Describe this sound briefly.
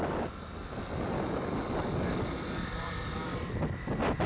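Moving vehicle on a hill road: steady engine and road rumble with wind on the microphone.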